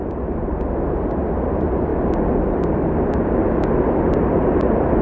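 A rushing roar swells in and keeps building, with a soft tick about twice a second over it.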